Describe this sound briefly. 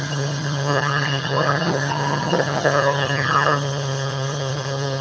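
CNC 3040 router's stepper motors whining in several overlapping rising-and-falling glides as the machine's axes move, over a steady low hum.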